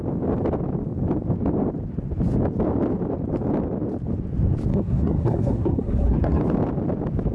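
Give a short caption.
Wind buffeting the microphone: a loud, continuous rumble that swells and eases with the gusts.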